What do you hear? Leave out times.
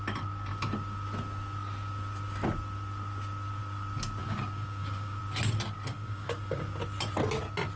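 Small metal lathe running with a steady hum and a high, even whine, while metal tools clink and clank now and then as the centre drill in the tailstock chuck is swapped for a twist drill.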